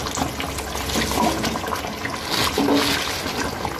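Malabar spinach leaves and stalks dropped by the handful into a pan of simmering curry: soft rustling and gentle sizzling, with a couple of slightly louder moments as handfuls land.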